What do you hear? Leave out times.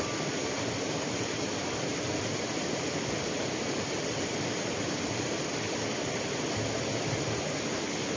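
Waterfall pouring: a loud, steady rushing roar of falling water.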